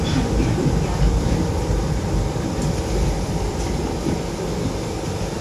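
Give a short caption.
Moscow monorail train's rubber-tyred running gear rumbling as the train slows to a stop along the platform.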